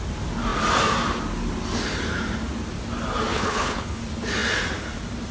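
A man breathing hard after high knees, one breath roughly every second, in and out, while twisting side to side in a star-twist exercise.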